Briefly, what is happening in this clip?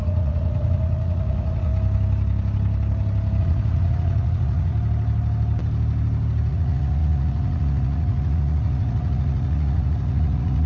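Inboard diesel engine of an abra, a wooden water taxi, running steadily under way.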